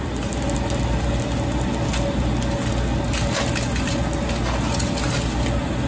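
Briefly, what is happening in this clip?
Whole tomatoes charring in aluminium foil on a stovetop griddle, sizzling and crackling with many scattered pops, over a steady low hum.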